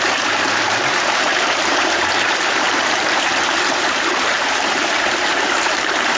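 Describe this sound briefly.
Small rocky forest creek running shallow over stones, a steady rush and trickle of water.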